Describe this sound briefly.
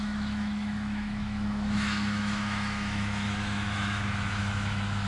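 A light aircraft's piston engine and propeller run steadily at high power during a takeoff.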